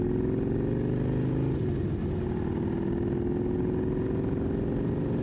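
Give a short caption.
2005 Harley-Davidson Road King's Twin Cam 88 V-twin engine pulling away and accelerating through the gears.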